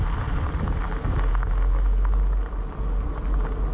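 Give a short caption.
Bicycle tyres rolling over a gravel road, with a steady low rumble of wind on the bike-mounted camera's microphone.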